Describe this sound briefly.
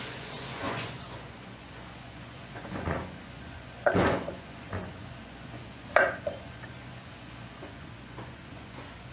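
Food-prep clatter on a wooden cutting board: a kitchen knife and hands knocking on the board, and bowls and plastic containers being handled, in scattered sharp knocks and clicks.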